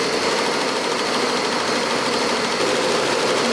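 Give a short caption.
Tajima multi-head embroidery machine running, its needles stitching at high speed in a dense, steady clatter.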